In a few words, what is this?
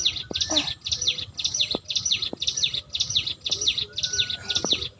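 animal call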